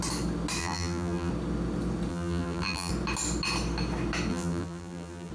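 Metal spoon clinking and scraping against a glass bowl while the last of the ice cream is scooped out. There are about nine short, scattered strokes.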